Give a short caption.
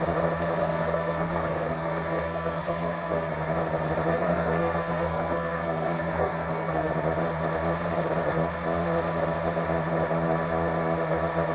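Blade 350QX quadcopter's four electric motors and propellers buzzing steadily in flight.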